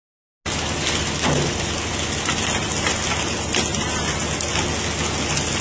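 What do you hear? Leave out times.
Steady watery hiss on the open deck of a pole-and-line tuna boat, with scattered sharp knocks.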